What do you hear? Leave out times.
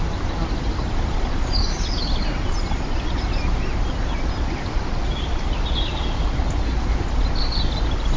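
Birds calling now and then, short high chirps scattered throughout, over a steady low rumble of outdoor background noise.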